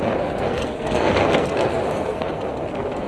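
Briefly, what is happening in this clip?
Downhill mountain bike descending rocky singletrack at speed: a steady rush of tyre and air noise, with constant clattering as the wheels hit loose stones and the bike rattles.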